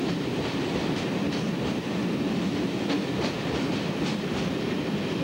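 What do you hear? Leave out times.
Diesel locomotive hauling a train of passenger coaches away, its engine running steadily, with wheels clicking over rail joints and pointwork.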